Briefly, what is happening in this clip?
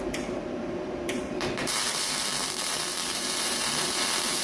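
A few light clicks over a low hum.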